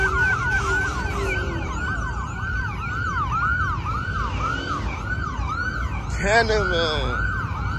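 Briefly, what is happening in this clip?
Police car siren on a fast yelp.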